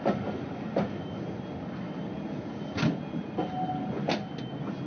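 Railway carriage rolling slowly along the track, with a steady running noise and sharp irregular clanks and knocks from the wheels and running gear, the loudest about three seconds in. A faint high squeal comes and goes.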